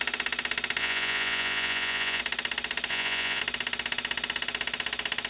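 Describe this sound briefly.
Foot-pedal-controlled reciprocating hand engraver, its graver hammering rapidly as it cuts outline lines into a steel punch blank.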